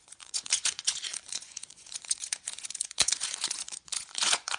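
Foil wrapper of a 2020-21 NBA Hoops trading-card pack crinkling and tearing as it is pulled open by hand: a dense run of sharp crackles, with one sharper snap a little after three seconds in.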